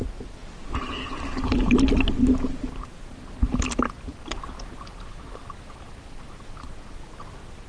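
Water sloshing and gurgling as the microphone dips in and out at the surface, with a low hum between about a half and two and a half seconds in and a couple of sharp knocks about three and a half seconds in.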